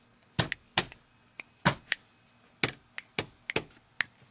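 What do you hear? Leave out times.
Plastic interior side trim panel of a car's cargo area being hit over and over to seat its snap-in clips.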